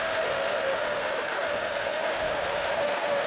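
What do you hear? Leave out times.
Marx 666 toy steam locomotive and cars running around a tinplate three-rail track: a steady electric-motor whir with the wheels rattling and clicking over the rails.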